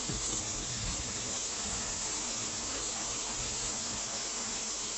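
Waterfall pouring into its pool: a steady, even rush of falling water.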